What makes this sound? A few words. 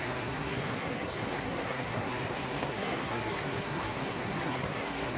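stream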